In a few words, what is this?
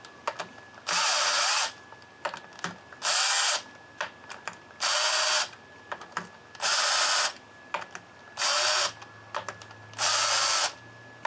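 cordless drill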